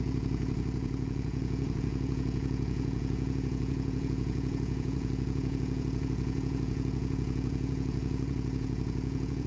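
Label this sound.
motorcycle exhaust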